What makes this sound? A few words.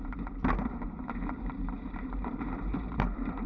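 trolleybus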